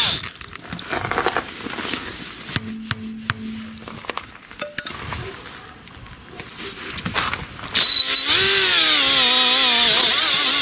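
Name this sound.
jigsaw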